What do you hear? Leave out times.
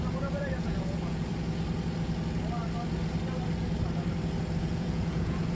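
Water bus's engine running with a steady low drone.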